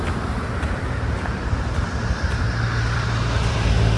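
Road traffic on the adjacent road: a steady low rumble of passing cars, with a deeper engine hum growing louder near the end as a vehicle approaches.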